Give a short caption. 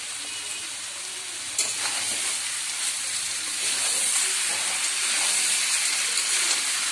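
Potato chunks sizzling in hot oil in a steel kadai while a spatula stirs and scrapes them, sautéing them with the spice masala.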